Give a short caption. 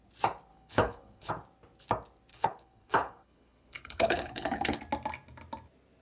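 A chef's knife chops strawberries on a wooden cutting board.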